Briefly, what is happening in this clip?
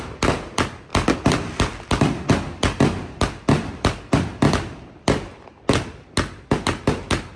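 A 100-shot firework cake firing in rapid succession.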